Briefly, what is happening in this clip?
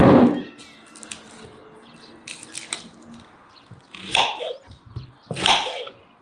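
A kitchen knife chopping onto a wooden cutting board.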